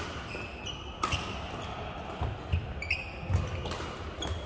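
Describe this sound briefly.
Badminton play: sharp racket strikes on the shuttlecock, short squeaks of shoes on the court floor, and low thudding footfalls, scattered irregularly.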